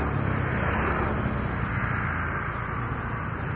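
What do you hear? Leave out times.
Jet engines of a Boeing 737 business jet running steadily as it taxis and turns on the runway: an even, continuous jet noise.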